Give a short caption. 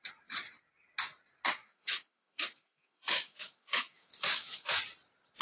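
A quick run of short, clipped sounds, each cutting off abruptly into dead silence.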